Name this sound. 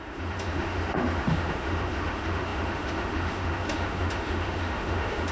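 truck engine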